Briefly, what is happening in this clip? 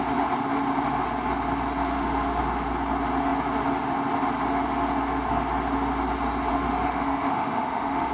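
A steady background hum with a faint high whine.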